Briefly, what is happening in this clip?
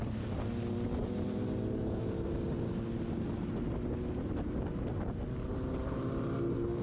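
Kawasaki ZX-10R's inline-four engine running at road speed under heavy wind noise on the microphone.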